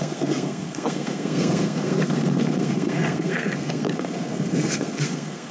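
Footsteps crunching and shuffling in deep snow, uneven, with a sharp knock about half a second in and another about three and a half seconds in.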